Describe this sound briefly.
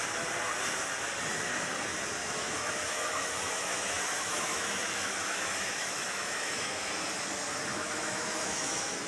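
A field of two-stroke racing kart engines running hard together, many overlapping engine notes rising and falling in pitch as the karts accelerate and lift through the corners.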